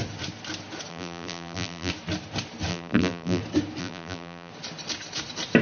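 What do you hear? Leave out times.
Scales being scraped off a sea bream in a stainless steel sink.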